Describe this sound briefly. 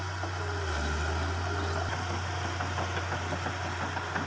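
Diesel engine of a small crawler bulldozer and dump trucks running steadily while earth is pushed and filled.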